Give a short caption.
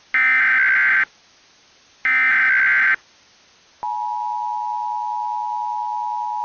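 Emergency Alert System tones.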